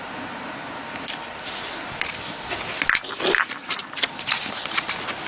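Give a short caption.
Plastic lenticular business cards being handled.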